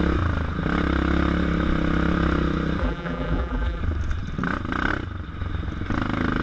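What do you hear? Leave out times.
Racing ATV's engine heard from on board, revving up and down hard as the quad is ridden along a rough dirt trail.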